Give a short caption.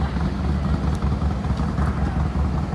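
Wind buffeting a phone microphone outdoors, a constant low rumble that rises and falls in gusts.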